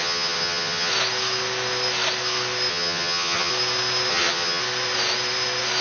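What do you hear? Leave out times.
Domino joiner running.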